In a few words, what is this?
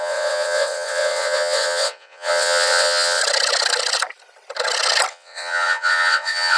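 filing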